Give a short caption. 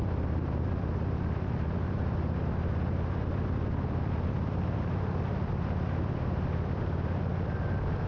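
Motorcycle engine running steadily at road speed, its pitch shifting a little now and then, under constant wind rush on the camera microphone.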